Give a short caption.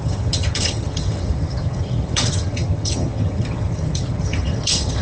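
A few faint, scattered clinks of a metal fork against a ceramic dinner plate, over a low steady hum.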